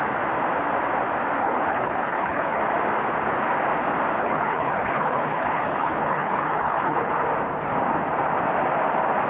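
Two-stroke kart engines idling steadily while the karts stand in a queue, a little louder near the end.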